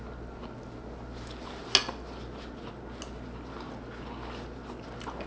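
A person chewing a mouthful of food with the lips mostly closed: soft mouth sounds, one sharp wet click about one and a half seconds in, and a little more smacking and breath near the end.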